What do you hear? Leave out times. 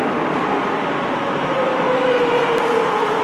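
Madrid Metro Serie 8400 electric train pulling into an underground station: a loud, steady rumble of wheels and running gear.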